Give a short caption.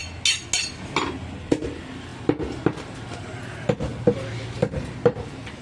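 Butcher's cleaver chopping goat carcass on a round wooden block. A quick run of about five sharp strikes comes first.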